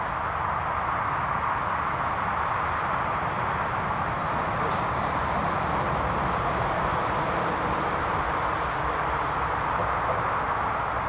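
Steady rushing background noise with a low rumble underneath, unchanging throughout, with no distinct calls or knocks.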